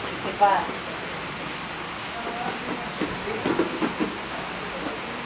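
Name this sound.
human voice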